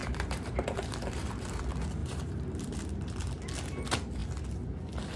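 Clear plastic bags crinkling as they are handled and packed, with scattered crackles and one sharp click a little after halfway.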